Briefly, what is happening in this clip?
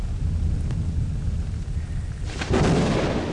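Thunderstorm: a low rumble of thunder over rain.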